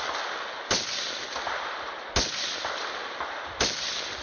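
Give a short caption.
Semi-automatic rifle fired from the prone position.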